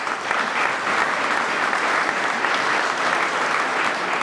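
Audience applauding, a steady even clapping that eases off slightly near the end.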